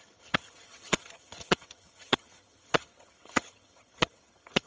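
Leather mitts slapped together in a steady beat: nine sharp smacks, evenly spaced a little over half a second apart.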